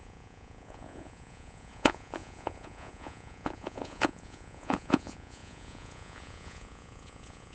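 A cluster of sharp clicks and knocks as a plastic cooler box is rummaged in and its lid swung shut, the loudest about two and five seconds in, over a steady low background.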